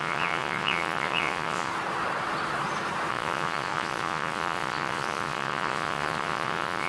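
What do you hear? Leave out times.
Garlic sauce sizzling steadily in a wok over low heat as it is stirred and thickens.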